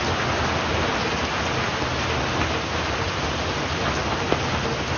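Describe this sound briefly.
Steady rain falling at night, a soft even hiss.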